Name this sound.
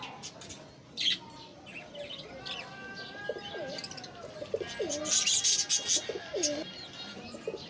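budgerigar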